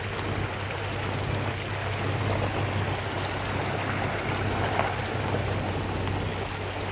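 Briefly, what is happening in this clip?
Shallow river water running over rocks, a steady rushing with an even low hum underneath.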